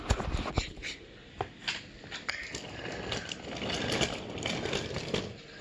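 Wooden Brio toy trains pushed by hand along wooden track: several sharp knocks and clacks in the first couple of seconds, then a steadier rolling rattle of wooden wheels that grows louder about four seconds in.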